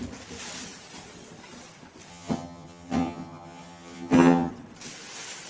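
Plastic packaging bag rustling and crinkling as it is pulled off a printer, with a few knocks and one heavier thump a little past the middle.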